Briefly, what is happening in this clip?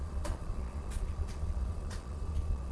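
Scattered light clicks and ticks at irregular intervals.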